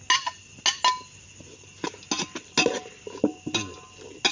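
A metal slotted spoon clinking and scraping against a plate and a metal cooking pot as chopped green beans are tipped in and the vegetables are stirred: about a dozen irregular sharp clinks.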